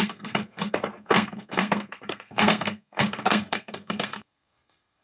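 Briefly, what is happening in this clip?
Clusters of hard plastic clicks and knocks: D-cell batteries being pushed into a toy sewing machine's plastic battery compartment and the plastic case being handled and turned over, with short pauses between.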